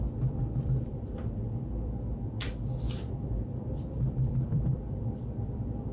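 Clear acrylic stamp block being pressed onto paper and dabbed on an ink pad: soft low thumps, a quick run of about five near the end, with a sharp click and a brief paper rustle around the middle.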